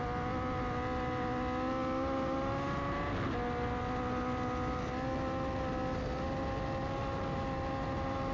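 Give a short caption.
Race car engine heard from the open cockpit, pulling hard up a hillclimb: its pitch climbs.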